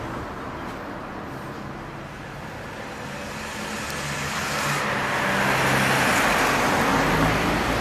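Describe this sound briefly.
Road traffic.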